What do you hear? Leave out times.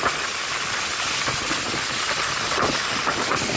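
Storm surf breaking and washing over a pebble beach, rising and falling as each wave comes in, with wind noise on the microphone.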